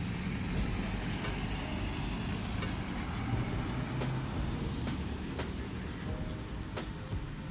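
City street traffic: cars and buses running past with a steady hum of engines and road noise.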